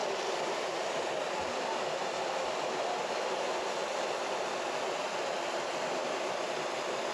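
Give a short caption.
Small waterfall pouring over a rock face into a shallow pool: a steady rush of falling and splashing water.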